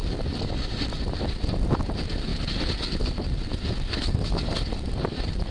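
Wind buffeting the microphone held out of the window of a moving Hampshire DEMU (diesel-electric multiple unit), over the train's steady running noise.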